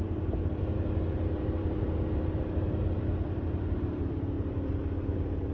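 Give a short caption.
Peterbilt 367's Cummins ISX diesel engine idling steadily with a low, even hum.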